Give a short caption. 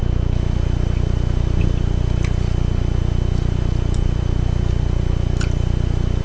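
Eating sounds: a few faint clicks of a fork in a plastic salad container and quiet chewing of salad. A steady low hum runs underneath and is the loudest thing throughout.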